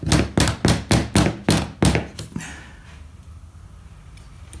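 Small hammer tapping a metal frame channel onto the edge of a stained-glass panel to seat it as tight as it will go: about eight quick knocks over the first two seconds.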